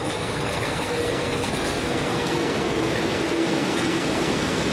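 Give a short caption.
Freight train of tank wagons behind an electric locomotive passing close by, its wheels running along the rails.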